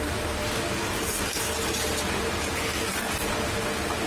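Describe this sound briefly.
Paper being handled: pages of a booklet turned and sheets of acid-free lino-print paper lifted and slid out of an archival hardbox, in short rustling, sliding bursts with a few sharp clicks.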